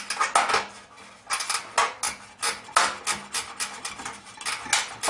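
Ratcheting wrench clicking in quick runs of sharp metallic clicks as small bolts are turned in, with a short pause about half a second in.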